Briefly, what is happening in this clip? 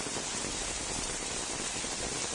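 Steady rush and splash of muddy rainwater cascading down a flight of stone steps.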